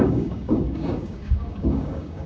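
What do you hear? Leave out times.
A few short, dull knocks as a snooker cue and rest are handled and the rest is laid on the table.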